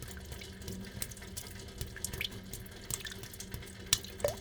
Muzej norosti, Museum des Wahnsinns, courtyard, Trate, Slovenia - rain, inside of the temporary fontain